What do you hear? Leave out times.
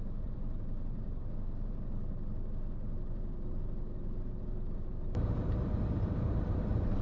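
Heavy truck's diesel engine idling steadily, heard from inside the cab.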